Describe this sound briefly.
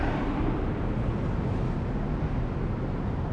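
Steady low rumble of road traffic on a city street, an even noise with no distinct events.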